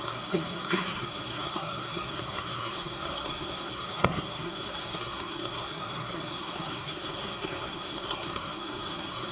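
KitchenAid Classic Plus stand mixer running steadily, its wire whisk beating a thin egg-and-cream mixture in the stainless steel bowl. A single short knock comes about four seconds in.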